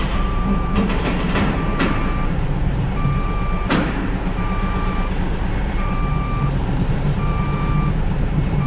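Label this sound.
truck reversing alarm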